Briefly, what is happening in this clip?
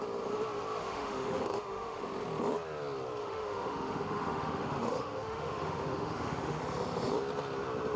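Yamaha YZ250 two-stroke dirt bike engine ridden under load, its pitch climbing and dropping again and again as the rider accelerates, shifts and eases off, with clattering from the loose gravel track.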